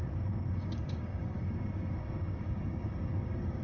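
Steady rumble of a Bombardier Challenger 350 business jet rolling along the runway after landing: its Honeywell HTF7350 turbofans running and its wheels on the concrete. There are two short clicks about a second in.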